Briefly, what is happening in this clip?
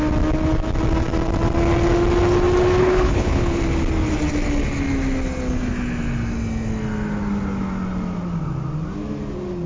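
Sport motorcycle engine heard from the rider's seat over wind noise. It holds steady revs.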